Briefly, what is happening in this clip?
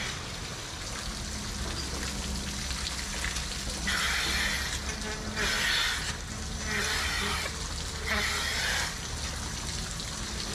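Rotary dairy milking parlour: the milking machinery runs with a steady low hum, and short bursts of hissing come several times as vacuum teat cups are put onto the cows' teats.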